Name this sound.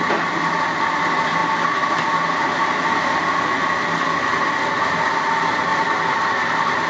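machine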